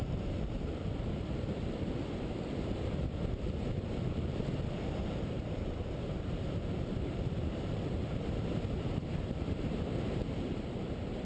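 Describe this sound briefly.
Airflow rushing over a GoPro Hero HD on a HobbyKing EPP-FPV radio-controlled foam plane gliding with its motor off, a steady, low rush.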